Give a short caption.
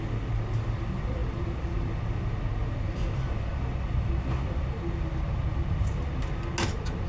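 Scattered sharp clicks and taps as multimeter probes and a laptop motherboard are handled, over a steady low rumble.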